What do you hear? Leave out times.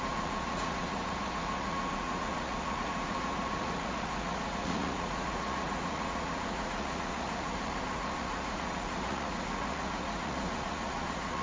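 Steady drone of industrial machinery, with a steady high whine running through it.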